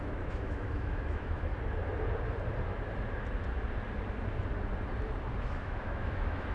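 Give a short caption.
Cebu Pacific Airbus A320's twin jet engines at takeoff power through the takeoff roll, liftoff and climb-out.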